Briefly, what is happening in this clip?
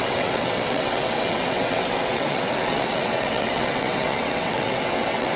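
Steady pink noise test signal played through the sound system from the measurement software's signal generator, used to measure the amplifier's phase response and latency with its FIR processing switched on.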